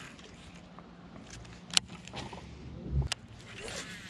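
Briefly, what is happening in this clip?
Baitcasting rod and reel handled and cast: a few sharp clicks from the reel and the faint whizz of line paying out, over a low steady hum.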